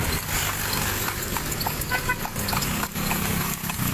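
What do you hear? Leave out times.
Hooves of a kalesa horse clip-clopping on an asphalt street in a steady, even rhythm as it pulls the carriage, over the noise of city traffic.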